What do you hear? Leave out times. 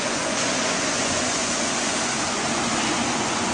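Rubber-tyred Montreal AZUR metro train pulling out of the station and running off into the tunnel.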